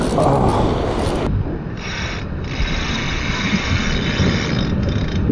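A Daiwa Luvias Airity LT 2500 spinning reel being cranked, with a rough rubbing rasp, while a fish pulls on the line. Steady wind noise and surf wash run underneath.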